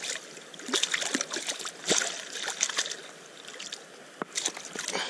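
A steelhead trout splashing and thrashing at the surface of shallow creek water beside the angler's hand, in short irregular splashes over the running creek.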